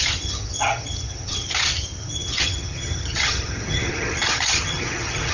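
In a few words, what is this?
Rubik's cube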